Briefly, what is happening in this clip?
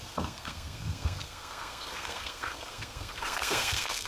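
A hooked steelhead thrashing at the water's surface beside the boat.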